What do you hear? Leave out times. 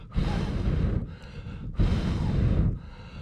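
A person blowing hard through a metal blow pipe into a campfire's embers to rekindle them.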